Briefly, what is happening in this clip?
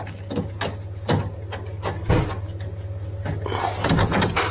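Scattered clicks and knocks of metal fittings being handled as a boiler filling loop is screwed onto its valves by hand, over a steady low hum.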